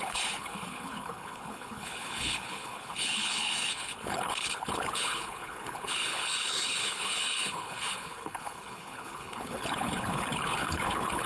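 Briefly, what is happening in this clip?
Scuba diver breathing through a regulator underwater, with rushes of air and bubbling exhaust.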